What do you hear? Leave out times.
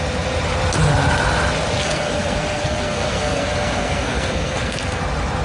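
Low, steady rumble of a motor vehicle's engine running.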